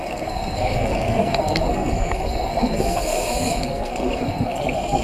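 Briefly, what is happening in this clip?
Underwater sound of scuba diving: a steady low rush of water.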